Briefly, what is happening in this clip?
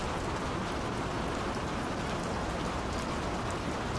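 Gentle rain falling steadily, an even hiss with scattered individual drops ticking through it.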